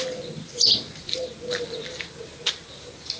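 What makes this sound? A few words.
bird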